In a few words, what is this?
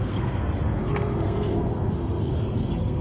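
insect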